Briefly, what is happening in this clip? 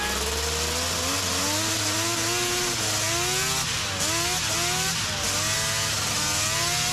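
Two-stroke engine of a Can-Am Maverick X3 side-by-side converted to snow tracks, running hard under way.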